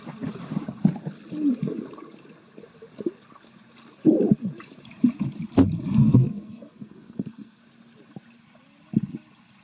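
Muffled underwater sound of a swimmer moving close by: water swirling and gurgling, with irregular thumps and knocks. The sharpest knock comes about five and a half seconds in, and it goes quieter near the end.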